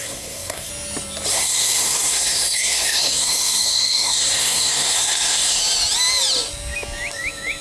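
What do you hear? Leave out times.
Electric drive motors and hydraulic pump of a radio-controlled scale Liebherr LR632 track loader whining in spurts, the pitch rising and falling as the machine drives and works its bucket.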